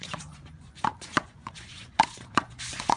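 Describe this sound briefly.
A fast one-wall handball rally: a small rubber ball is slapped by hand and smacks off a concrete wall and the court in a rapid, irregular string of sharp cracks.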